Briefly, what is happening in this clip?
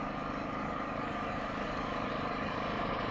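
Steady running of an engine or machine, with a constant hum that does not change in pitch.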